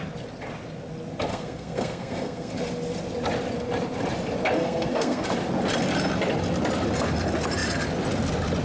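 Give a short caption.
KTM-5 (71-605) tram running past on heavily worn track, with a steady mechanical rattle and many sharp knocks from its wheels on the rails.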